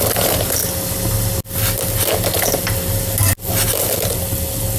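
Fried peanuts poured onto a heap of puffed rice in a steel pan: faint, light pattering and rustling as they land, broken twice by brief dropouts.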